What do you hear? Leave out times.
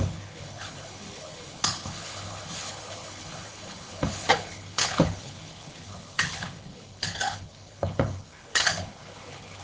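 Metal spatula scraping and clinking against a wok as Sabah yellow noodles are tossed in sauce, in irregular strokes about a dozen times. A faint sizzle underneath.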